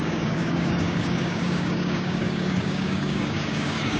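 Steady drone of a moving road vehicle: a low engine hum over constant road noise, unchanging throughout.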